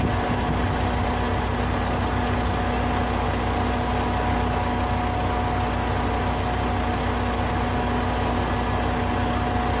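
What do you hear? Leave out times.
A vehicle engine idling, a steady, unchanging hum.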